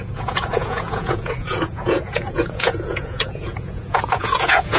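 Close-up eating noises: many short wet clicks of chewing and lip smacking, with a quick cluster near the end, over a steady high-pitched insect drone.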